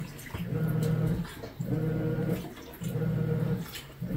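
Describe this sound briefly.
Washing machine running its wash cycle.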